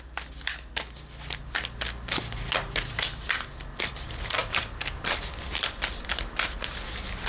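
A deck of tarot cards being shuffled by hand: many quick, irregular clicks and slides of card on card.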